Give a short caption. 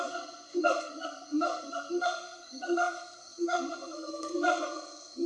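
Wild gibbons calling.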